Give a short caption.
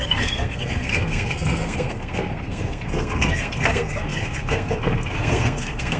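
Resort shuttle train, a road-going tourist train, rolling along heard from on board: a steady low engine rumble with the open carriages rattling and clicking throughout.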